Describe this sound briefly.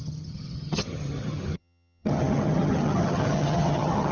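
Outdoor background with a steady low rumble and faint voices.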